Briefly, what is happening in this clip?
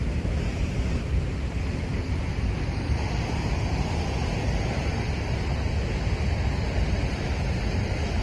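Steady wind buffeting the microphone outdoors: an even rushing noise with a heavy, fluttering low rumble and no distinct events.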